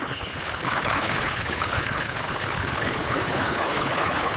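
Steady rushing road and wind noise from a moving vehicle.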